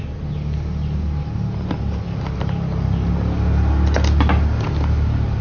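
Light irregular clicks and rattles of metal alligator clips and multimeter test leads being handled and clamped, with a cluster of sharper clicks about three and a half seconds in. A steady low hum runs underneath.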